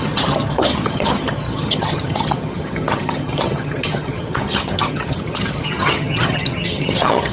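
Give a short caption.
A dog eating a raw-food meal of meat, fish and bone from a plate: wet chewing with many quick, crisp crunches.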